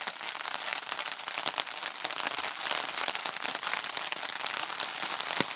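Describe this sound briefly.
A wood campfire crackling with sharp pops, with some packaging crinkling.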